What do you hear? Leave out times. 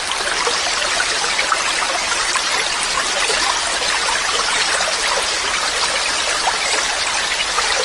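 A faint, steady wash of running water, like a small stream, with no birdsong.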